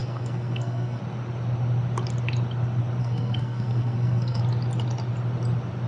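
Water trickling and dripping from a plastic cup into a garment steamer's plastic water tank, with faint scattered clicks of plastic on plastic, over a steady low hum.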